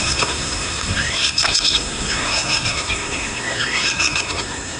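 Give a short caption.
Birds calling over and over.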